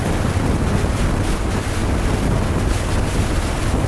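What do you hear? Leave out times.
Steady wind rush buffeting the microphone of a camera riding on a motorcycle at road speed, with a low rumble underneath.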